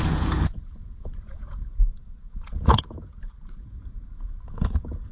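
A steady rushing noise that cuts off under a second in, then small waves lapping close by at the water's surface, with short sharp slaps of water about two, three and five seconds in, the middle one the loudest.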